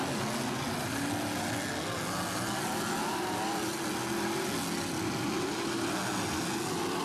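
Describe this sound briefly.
Several demolition derby trucks' engines revving at once, their pitches rising and falling as they drive and ram each other; loud throughout.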